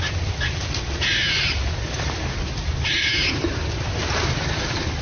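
A crow cawing twice, faint, each harsh caw lasting about half a second.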